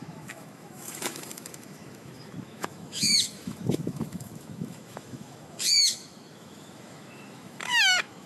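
Free-flying parrot's wingbeats flapping, with four short, loud calls that fall in pitch, spaced a few seconds apart and the last two close together near the end.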